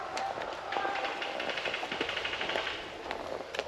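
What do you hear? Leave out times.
Rapid ticking bursts of airsoft gunfire among scattered sharp clicks, with footsteps and voices in the wood.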